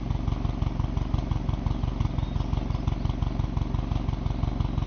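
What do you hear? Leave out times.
Subaru Impreza WRX STI's turbocharged flat-four boxer engine heard at the exhaust tip.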